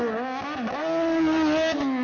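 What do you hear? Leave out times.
Sports prototype racing car's engine revving hard through a cone slalom. Its pitch wavers up and down with the throttle.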